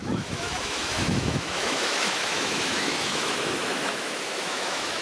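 Small waves washing in over a sandy beach, a steady hiss that swells about one and a half seconds in and holds for a few seconds.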